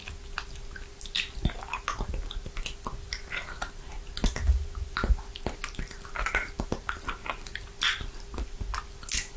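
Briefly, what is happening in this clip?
Close-miked wet mouth sounds from sucking and licking a hard candy: irregular clicks and smacks.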